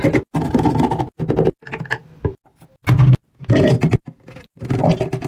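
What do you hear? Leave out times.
Plastic and metal bathroom containers and dispenser fittings being handled and set in place: a quick string of clicks, taps and rattles.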